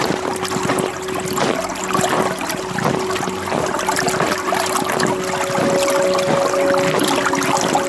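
River water lapping and splashing against shoreline rocks in small irregular splashes, over a faint steady drone of a few held tones.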